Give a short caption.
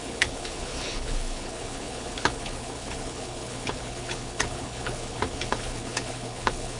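Light metallic clicks, irregularly spaced and about twenty in all, as a finger pushes the levers of a Marconi fold-out record player's automatic shut-off linkage back and forth, over a steady low hum.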